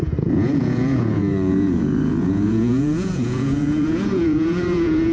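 Honda motocross bike engine revving hard as it accelerates up through the gears, its pitch climbing and dropping back at each shift.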